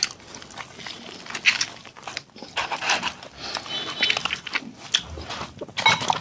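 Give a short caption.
Crunching and crackling as a whole grilled duck is cut with a knife and torn apart by hand.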